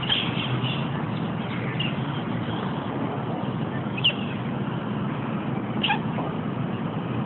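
Several short, high-pitched animal calls, a second or two apart, over a steady background hiss.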